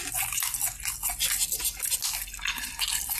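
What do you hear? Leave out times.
Close-miked crunching and chewing of KFC crispy fried chicken, the crisp batter cracking in quick irregular bursts with each bite and chew.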